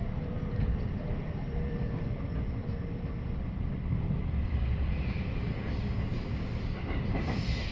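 JR Shikoku Marine Liner rapid electric train running, heard from inside the carriage: a steady rumble of wheels on rails, with a faint thin whine that fades out about three seconds in.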